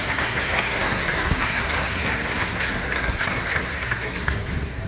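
Audience applauding, faint, with scattered claps that die away near the end.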